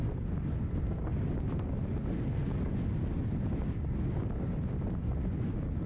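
Strong wind buffeting the microphone in a steady rumble, over the rush of waves breaking along the bow of a sailing ship under way in rough water.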